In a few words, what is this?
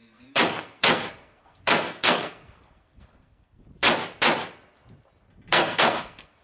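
rifle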